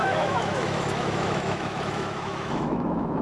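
Outdoor street noise with scattered voices as a parade passes, then, about two and a half seconds in, the steady low road rumble inside a moving car's cabin.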